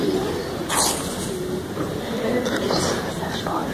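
Low murmur of audience voices chatting while waiting, with a sharp click about a second in.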